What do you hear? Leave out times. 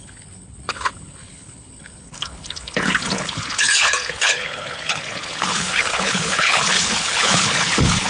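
A few soft taps.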